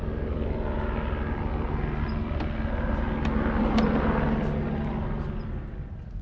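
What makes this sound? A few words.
engine, footsteps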